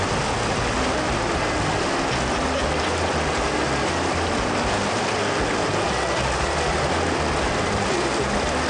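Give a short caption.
Steady rush of a fast river running over rocks and riffles, an even hiss that does not let up.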